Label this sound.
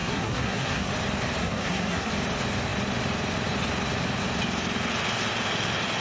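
wood chipper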